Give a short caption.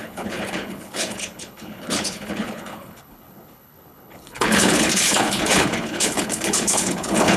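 A cat scratching and clawing at the paper panes of wooden sliding windows and a shoji screen, in quick repeated strokes.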